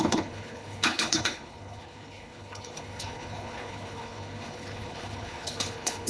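Four short bursts of clinking and scraping from a utensil against a cooking pot of rice, over a steady low hum.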